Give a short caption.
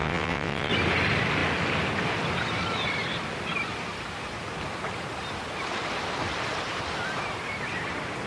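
Recorded ocean surf: a steady wash of waves with a few faint high chirps, slowly fading out.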